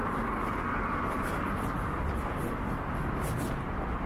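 City street ambience: a steady wash of traffic noise, with no single event standing out.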